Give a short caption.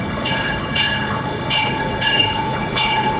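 Disneyland Railroad steam train rolling into the station, with a running rumble.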